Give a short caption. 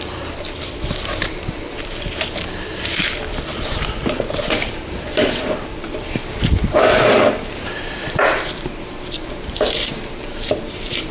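Boning knife scraping and cutting along lamb rib bones, Frenching a rack of lamb on a cutting board: short, irregular scrapes and light taps of the blade, with pauses between strokes.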